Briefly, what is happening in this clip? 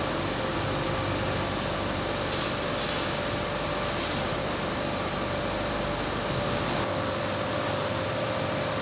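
Steady machine and ventilation hum of a factory paint shop.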